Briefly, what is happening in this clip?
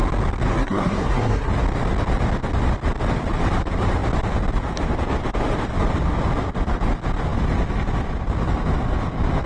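A motorcycle riding along, with steady wind rush on the microphone over the running engine.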